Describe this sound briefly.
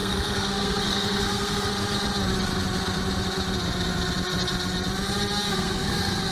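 ImmersionRC Vortex 250 racing quadcopter's motors and propellers whining in flight, heard from the onboard camera. The pitch steps up and down several times as the throttle changes.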